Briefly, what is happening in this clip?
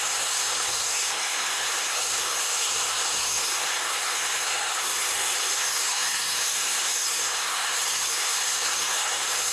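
Angle grinder running with its disc pressed against the edge of a rusty steel lawn mower blade, a steady loud grinding of metal with an even motor whine underneath. The blade's edge is badly nicked and is being ground back down before sharpening.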